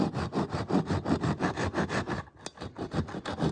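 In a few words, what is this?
chisel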